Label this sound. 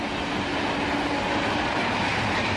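train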